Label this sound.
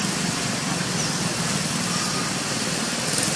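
engine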